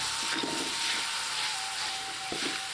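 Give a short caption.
Shrimp and chicken stir-frying in a hot wok with freshly added oyster sauce and sweet soy sauce, sizzling steadily.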